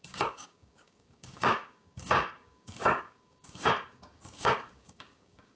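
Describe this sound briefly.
Chef's knife slicing an onion on a wooden cutting board.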